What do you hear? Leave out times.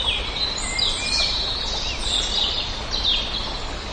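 Small birds chirping in scattered bursts of short, high calls over a steady outdoor background hiss.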